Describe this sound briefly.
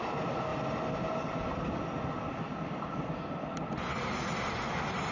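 Utsunomiya Line train running past on the station tracks: a continuous rumble and clatter of wheels on rails.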